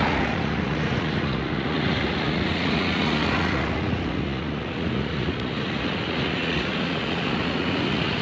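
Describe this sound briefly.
Motorcycle engine running steadily while riding along a road, with wind rushing over the microphone.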